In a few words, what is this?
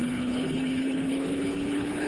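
race car engine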